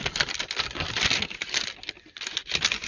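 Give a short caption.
Packaging being handled close by, crinkling and rustling with quick irregular crackles.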